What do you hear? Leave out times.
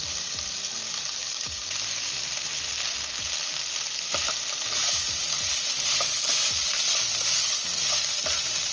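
Wooden spatula stirring and tossing cooked rice with broccoli in a nonstick pot, with scattered light knocks and scrapes against the pot. The food keeps up a steady sizzling hiss.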